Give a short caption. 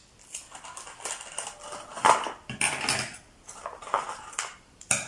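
Close handling of craft materials: a run of short, irregular scratchy rasps and crinkles as adhesive tape is pulled and pressed down onto a plastic bottle bottom and paper.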